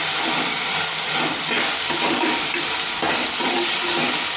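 Chopped tomatoes and onions sizzling in oil in a clay pot, stirred with a steel spatula that scrapes and knocks against the pot a few times.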